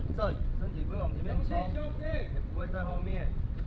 致善路二段, Dayuan Dist., Taoyuan City - Junior baseball field
Junior baseball field
Taoyuan City, Taiwan, 18 August 2017